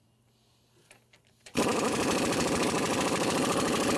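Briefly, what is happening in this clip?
Pneumatic impact wrench hammering in five separate bursts, two long and three short, with pauses between, as it runs bolts down on a high-pressure pump during reassembly.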